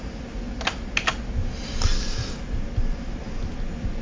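Three quick clicks about a second in, then a short scratch about two seconds in, from a stylus and tablet: tapping, then writing a letter.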